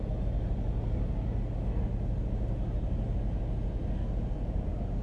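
Ferry boat's engine running under way, a steady low drone and rumble with no change in pitch.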